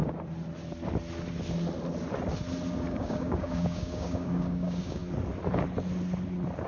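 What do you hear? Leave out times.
A small fibreglass fishing boat's motor running steadily under way, with water rushing along the hull and wind on the microphone.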